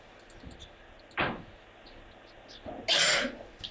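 A person coughing: a short cough about one and a half seconds in, then a louder one about three seconds in.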